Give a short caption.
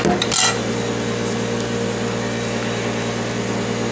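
Hot water poured from a pot into a ceramic mug, with several sharp clinks and knocks of the pot and mug.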